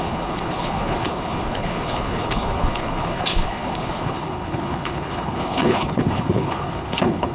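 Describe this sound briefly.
Potatoes being prepped: faint scraping ticks of a vegetable peeler.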